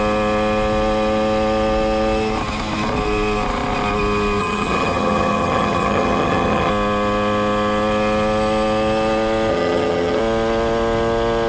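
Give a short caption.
Tomos XL 45 moped's small two-stroke engine running under way through a Tecno Bullet exhaust.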